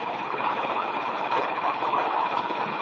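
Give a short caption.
A small fishing boat's engine idling steadily, with a few light knocks over the hum.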